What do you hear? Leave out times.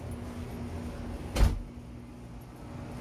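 Steady low hum of an outdoor air-conditioner condenser unit running.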